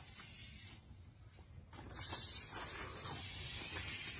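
Steady high-pitched hiss, broken by about a second of near silence a second in.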